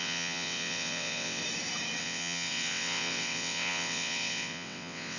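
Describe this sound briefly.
JCB Loadall telehandler's engine running steadily with a low hum.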